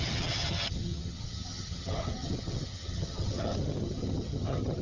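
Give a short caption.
Steam hissing steadily at close range from Double Fairlie locomotive David Lloyd George while its brake hose and coupling are worked on by hand, with a couple of dull knocks.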